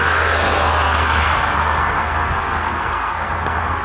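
Steady rumble of passing vehicles over a low hum, loudest about a second in and easing off slightly after.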